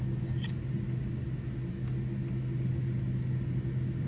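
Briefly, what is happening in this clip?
Boeing 787-10's GE GEnx-1B turbofan engines at taxi power, heard inside the cabin as a steady low hum and rumble.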